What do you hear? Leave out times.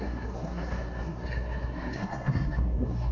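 JR West 225 series electric train pulling out of a station, heard from inside the front cab.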